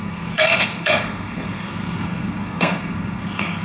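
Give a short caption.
Snap ring pliers and small metal parts clicking and clinking against the aluminium rear wheel hub as a snap ring is worked out.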